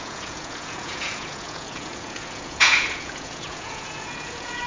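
Steady sizzling hiss of Manchurian gravy cooking in the pan, while a plastic measuring spoon stirs cornflour slurry in a glass bowl. There is one sharp, brief clink about three seconds in.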